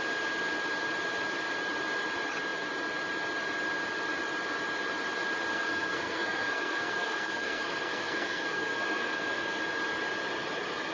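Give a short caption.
Handheld leaf blower running steadily at close range: a continuous rush of air with a steady high whine.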